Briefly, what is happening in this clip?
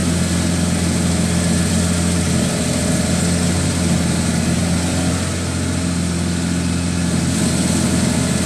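Self-propelled stump grinder's engine running steadily under load as its cutter wheel grinds a stump, a constant low hum with small dips in level.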